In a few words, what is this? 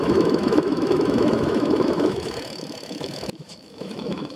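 road noise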